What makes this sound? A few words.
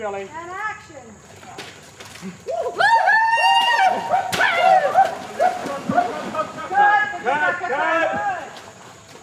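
shouting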